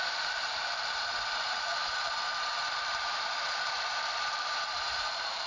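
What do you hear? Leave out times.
Tractor diesel engines running hard under load, one tractor towing another that is stuck in deep mud on a rope. The noise is steady and thin.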